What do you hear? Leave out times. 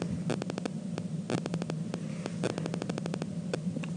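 Apple Pencil tip tapping and ticking on the iPad's glass screen as lines are drawn, faint, in irregular clusters of quick clicks, over a steady low hum.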